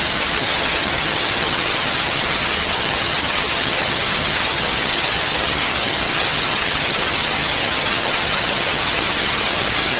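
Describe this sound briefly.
Radio receiver static from an RTL-SDR dongle running in SDR#, demodulating an empty 433.92 MHz channel in USB mode: a steady hiss, strongest in the high frequencies.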